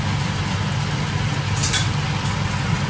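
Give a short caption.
Chicken curry in coconut gravy bubbling in a wok over a gas stove, over a steady low hum.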